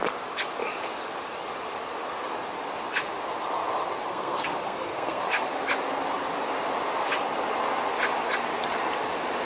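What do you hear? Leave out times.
Outdoor ambience.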